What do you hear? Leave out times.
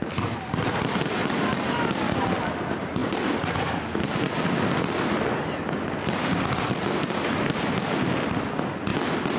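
Fireworks display at close range.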